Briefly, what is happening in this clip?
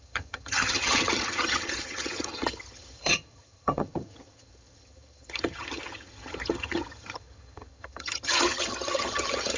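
Hot water poured into a bucket of wood ash to make lye, in three long pours, with a few sharp knocks between them.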